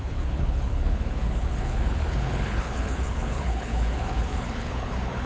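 Steady low rumble of a moving vehicle with road noise, opening with a brief low thump.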